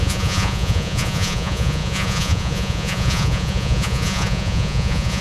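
Sawmill's engine running steadily at an even, low pitch, with short hissy rasps coming and going about once a second.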